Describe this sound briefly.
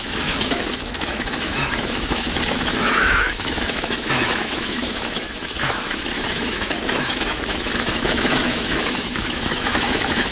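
Mountain bike riding down a rough trail: continuous rattling and clattering of the bike and its tyres over stones and roots, with many small knocks and steady noise.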